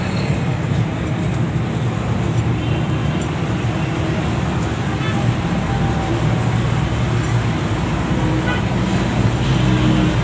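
Steady low background rumble with no clear single event in it.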